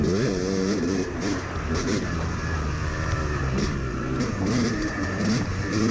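Yamaha YZ250 single-cylinder two-stroke dirt bike engine under riding load, revving up and down as the throttle is worked, its pitch climbing and dropping several times. The engine has just had a complete top- and bottom-end rebuild and is running well.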